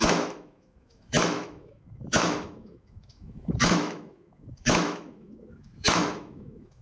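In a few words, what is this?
pistol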